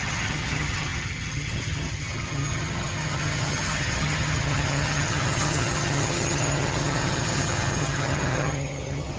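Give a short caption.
John Deere 1026R compact tractor's three-cylinder diesel running steadily while it moves snow with its front loader.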